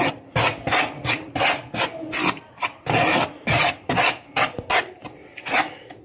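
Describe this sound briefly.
Dry flour and spice coating mix being stirred in a bowl.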